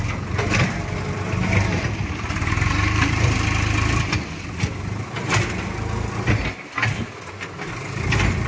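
Swaraj 744 tractor's diesel engine running steadily, working a little harder between about one and a half and four and a half seconds in, as it creeps forward in first gear with its loaded trolley tipped up on the hydraulics. Sharp knocks and clicks come about once a second over the engine.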